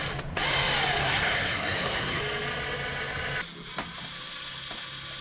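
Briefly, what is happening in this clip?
Cordless drill boring slowly into the centre of a snapped steel bolt on a diesel engine, drilling a pilot hole for a screw extractor.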